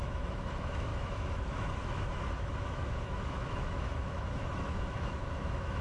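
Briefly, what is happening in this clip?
Semi truck driving at steady highway speed: a continuous low drone of engine and road noise with a thin steady whine over it, unchanging throughout.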